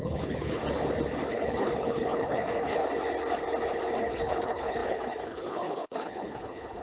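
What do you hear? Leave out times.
Motorcycle running at road speed with steady wind rush on the bike-mounted camera's microphone.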